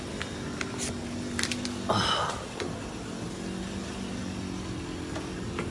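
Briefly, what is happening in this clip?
Clicks and knocks of handling at a drinking-water dispenser.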